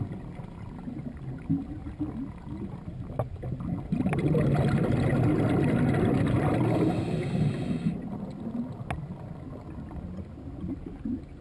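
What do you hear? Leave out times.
Scuba diver's breathing heard underwater.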